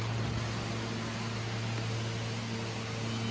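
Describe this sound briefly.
New York City subway train at a station platform: a steady low hum over a rumbling noise.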